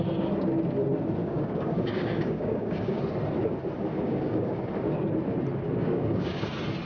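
Steam locomotive 33.132 moving past at close range: a dense rumble and clatter from its wheels and running gear, with a louder hiss starting suddenly about six seconds in.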